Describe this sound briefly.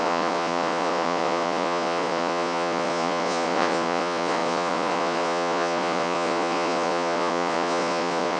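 Steady cabin noise inside a Boeing 737-700 airliner on descent: the drone of its CFM56-7B engines and air rushing past the fuselage.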